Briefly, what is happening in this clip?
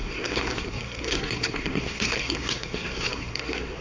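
Scattered rustling and crackling of leaves, twigs and clothing as someone shifts in forest undergrowth, with a few sharp clicks.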